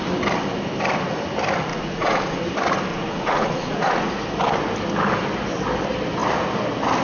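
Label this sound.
horse hooves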